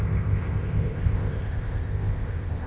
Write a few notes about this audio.
Walking through the market, walking in the Street, Traffic Sound, To the east direction